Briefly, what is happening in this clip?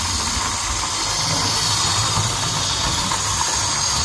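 Hornby 9F 2-10-0 model locomotive running on its track.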